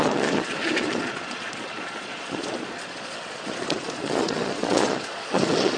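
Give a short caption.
Alco RS11 diesel locomotive running, its sound mixed with wind gusting on the microphone and rain, rising and falling in uneven swells.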